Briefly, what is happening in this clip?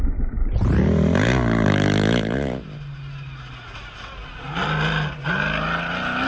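Engine of a racing quad passing on dirt, heard muffled.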